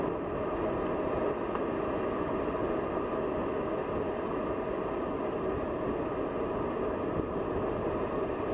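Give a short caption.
Steady in-car noise of a BMW being driven at moderate speed on a wet circuit: the engine running under a constant hiss of tyres on wet tarmac, with no sharp changes.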